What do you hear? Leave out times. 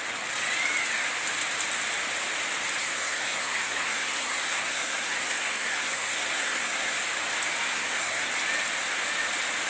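Heavy rain pouring down, with water streaming off a roof edge onto the ground, a steady dense hiss.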